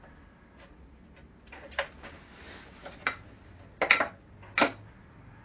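About five sharp taps and knocks from hands and a small tool against a sheet held flat on the wall, with a soft rub between them; the loudest two come close together about two-thirds of the way in.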